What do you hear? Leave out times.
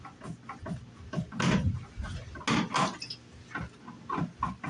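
Hand screwdriver and hardware being worked at a wall electrical box: a run of small clicks and scrapes.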